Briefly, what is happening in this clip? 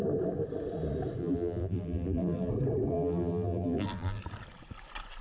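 Muffled underwater rumble of scuba exhaust bubbles rising around an ascending diver.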